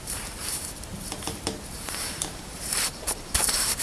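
Soft rustling of fabric being handled, with a few light clicks, growing louder near the end.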